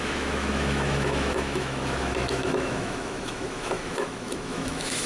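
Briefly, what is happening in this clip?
Small screwdriver turning a handle screw on an Enlan M07 folding knife: scattered light metallic clicks and ticks as the tip works in the screw head.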